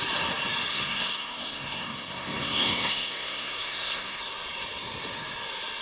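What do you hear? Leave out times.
BR Standard Class 4 steam locomotive 75069 passing close by, with a steady hiss of steam.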